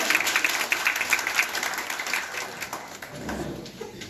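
Audience applause with many hands clapping, dying away about three seconds in.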